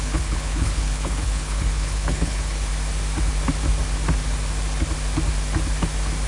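Steady low electrical hum with several fixed tones, with faint irregular clicks scattered through it.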